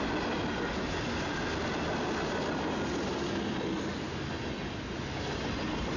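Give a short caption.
Union Pacific freight train's cars (centerbeam flatcars, boxcars, tank cars) rolling past close by, the wheels rumbling and clattering steadily on the rails.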